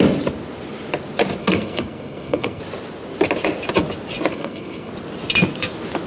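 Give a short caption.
Irregular plastic clicks, snaps and knocks: the upper grille's clips being pried and popped out through the front bumper cover of a 2007–2011 Toyota Camry, with the plastic grille and bumper knocking as they are handled.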